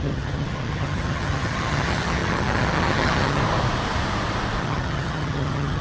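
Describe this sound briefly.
Traffic noise from a busy city road, with wind on the camera microphone.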